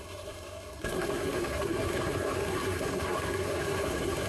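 Volkswagen Golf engine idling steadily, heard close up in the open engine bay; the sound starts abruptly about a second in.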